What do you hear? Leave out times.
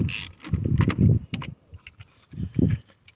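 Screwdriver and socket wrench knocking, clicking and scraping against the hard plastic fuse box cover on a car battery.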